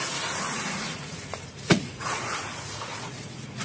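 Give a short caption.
Bare hands squeezing and kneading wet red dirt paste in a plastic tub.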